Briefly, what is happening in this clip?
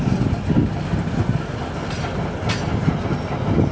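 TEM18DM diesel shunting locomotive and freight wagons rolling past, a steady low rumble with wheel and coupling clatter.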